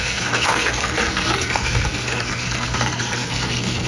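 Electric motor and gears of an RC Grave Digger monster truck whirring as it drives over dirt towing a small plastic trailer, with a steady low hum and scattered small clicks and rattles.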